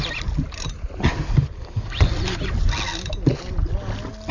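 Shimano Stella 14000 spinning reel cranked under the load of a hooked tuna, its gears and handle giving uneven mechanical clicks.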